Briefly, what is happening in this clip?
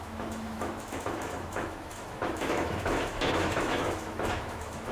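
Funicular car running up its inclined track, heard from inside: a steady low hum under irregular clicks, knocks and rattles.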